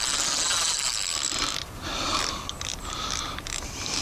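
Spinning reel being cranked fast to wind in line on a hooked trout: a whirring, ticking run for nearly two seconds that stops abruptly, then quieter winding with a few light clicks.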